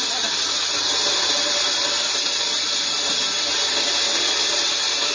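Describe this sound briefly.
Large vertical band saw running steadily and cutting through a weathered log pushed along on a rolling carriage, a continuous hiss of blade in wood over the drive's low hum.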